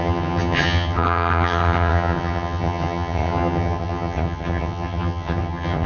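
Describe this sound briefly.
Toei Shinjuku Line subway train running at speed through a tunnel, heard from the driver's cab: a steady rumble of wheels on rail and running gear.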